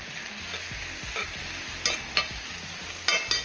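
Diced onion and pancetta sizzling in a cast iron pan while being stirred with a metal spoon. A couple of knocks a little past halfway, then a quick run of about six ringing metallic clicks near the end as the spoon strikes the pan.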